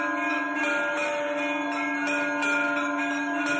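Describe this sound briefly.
Temple bells ringing continuously during aarti, including a priest's brass hand bell: repeated quick clanging strikes over overlapping sustained ringing tones, with a steady low drone underneath that shifts slightly in pitch.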